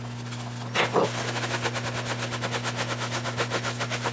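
Two sharp knocks about a second in, then quick repeated rubbing strokes, about five a second, as a thinned black acrylic wash is worked over a textured EVA-foam egg on a stainless-steel bench. A steady low electrical hum runs underneath.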